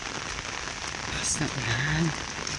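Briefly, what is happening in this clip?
Steady rain falling.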